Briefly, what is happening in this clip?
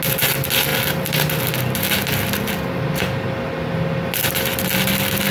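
Stick (MMA) welding arc from a Multipro 160A inverter welder with a 2.6 mm electrode, run on a 900-watt household supply: the arc is struck again and again in short crackling snaps.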